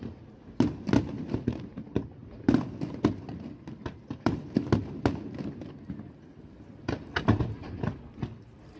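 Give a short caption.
Colangelo Fireworks aerial shells bursting in quick succession: a continuous barrage of sharp bangs and deep booms.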